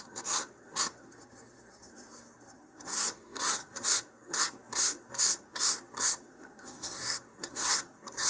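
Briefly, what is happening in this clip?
Medium-grit sandpaper on a wooden sanding block rubbed back and forth along the edge of a thin wooden fin, rounding the edge.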